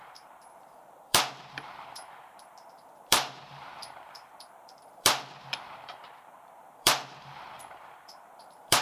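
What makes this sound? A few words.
pistol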